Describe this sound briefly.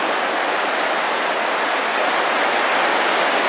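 Ocean surf making a steady, even wash, with no separate wave breaks standing out.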